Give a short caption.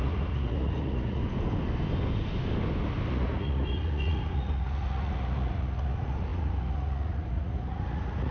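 Road traffic heard from a bicycle: passing vehicles and a few short horn toots over a steady low rumble.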